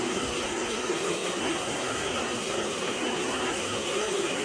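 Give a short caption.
Vax OnePWR cordless carpet cleaner's suction motor running steadily, a constant whine over rushing air as it extracts liquid from the carpet.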